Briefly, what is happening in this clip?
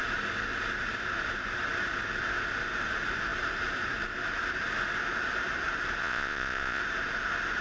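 ATV engine running steadily at cruising speed, with tyres on a gravel trail and wind noise on the microphone.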